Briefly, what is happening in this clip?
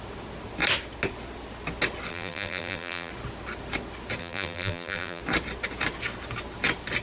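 The flat tip of a screwdriver scraping paint off a small metal drag washer from a fishing reel: irregular short scrapes and clicks.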